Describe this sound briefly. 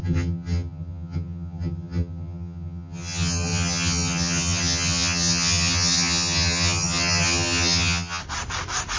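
Brush and hand scrubbing brown paint across a canvas, spreading a wash over the drawing. Faint scratches of charcoal on canvas come first.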